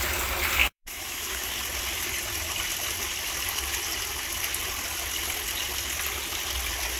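Steady background hiss with a low rumble underneath and no distinct events. It cuts out to silence for an instant about half a second in, then carries on unchanged.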